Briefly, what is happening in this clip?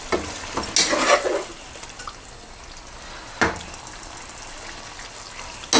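Steel spoon knocking and scraping against a nonstick cooking pot as chicken-and-potato masala is spooned over rice.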